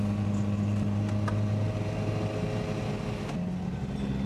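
Camper van engine running steadily, heard from inside the cab as it drives. About three and a half seconds in, the engine note drops to a slightly different pitch.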